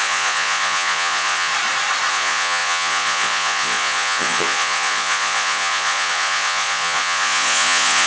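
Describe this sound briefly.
Sawmill saws cutting wood.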